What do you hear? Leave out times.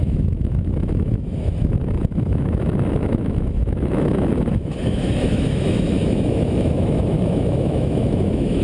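Wind rushing over a helmet camera's microphone during parachute canopy flight: a loud, steady low rumble.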